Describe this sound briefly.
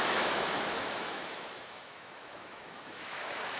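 Sea surf breaking and washing up on a sandy beach.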